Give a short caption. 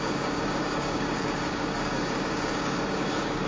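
Transit bus diesel engine idling steadily, heard from inside the passenger cabin, the bus standing still between slowing down and pulling off.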